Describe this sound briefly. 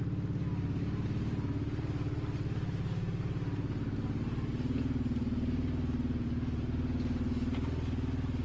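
Four-wheeler (ATV) engines running as the machines are ridden over a rough, rocky trail.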